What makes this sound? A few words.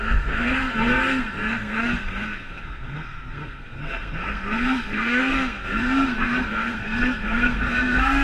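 snowmobile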